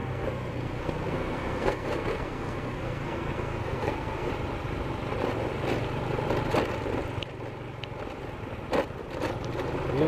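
Motorcycle being ridden over a rough road: the engine runs steadily under wind noise, with scattered knocks and rattles from the bumpy surface.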